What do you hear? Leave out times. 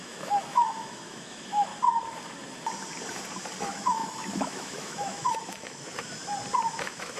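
Shallow forest stream running steadily.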